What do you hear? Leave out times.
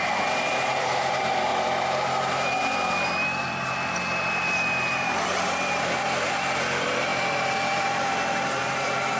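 Radio-controlled scale model Liebherr 576 wheel loader working in sand: a steady motor whine that shifts a little in pitch as it drives and works the bucket.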